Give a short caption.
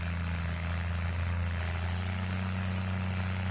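New Holland TS6.125 tractor's diesel engine running steadily as the tractor approaches, growing louder.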